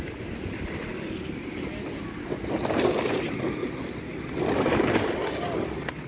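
Muffled rumbling handling noise from a phone microphone being jostled and brushed against clothing in a tight crowd, with two louder swells about two and a half and four and a half seconds in.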